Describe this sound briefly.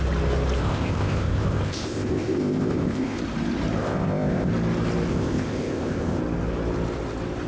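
Low, steady drone of boat engines running on the harbour water.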